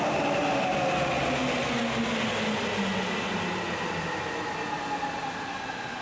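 Rubber-tyred 8000-series subway train moving away along the platform. Its running noise carries several whines that fall slowly in pitch while the whole sound fades gradually.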